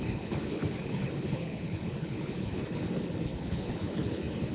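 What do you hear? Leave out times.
Container flat wagons of a freight train rolling past close by.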